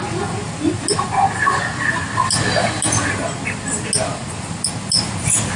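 About nine faint, sharp mouse clicks at uneven intervals against near silence, as the sliders of a software window are adjusted.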